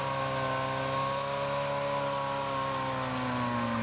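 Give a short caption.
Suzuki Samurai's engine revving hard as it pushes through deep, muddy floodwater.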